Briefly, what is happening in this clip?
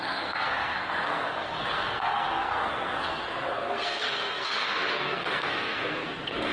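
Table tennis rally: the plastic ball clicking irregularly off the bats and table, echoing in a sports hall, with a few short high squeaks.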